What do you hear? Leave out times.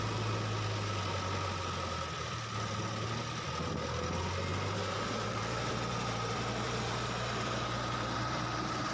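JCB backhoe loader's diesel engine running steadily under work while the front loader bucket pushes loose laterite stone blocks.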